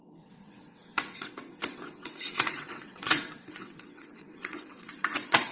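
High-speed steel twist drill bits clicking against each other and the plastic index case as they are slotted into the holder: a run of irregular clicks, with sharper ones about halfway through and near the end.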